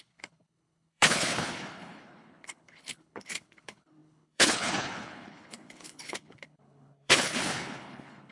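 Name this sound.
rifle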